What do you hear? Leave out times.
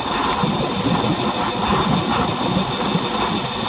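Wind and road noise on a handlebar-mounted camera on a road bike riding at race speed in a pack. It makes a steady rushing noise with tyre rumble and no clear breaks.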